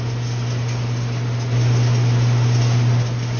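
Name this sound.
cooler fan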